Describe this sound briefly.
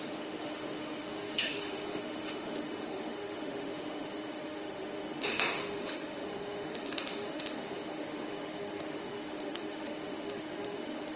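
TIG welding on sheet steel: a steady hum from the welding set, with many light metallic clicks and clinks as the torch and filler rod touch the steel.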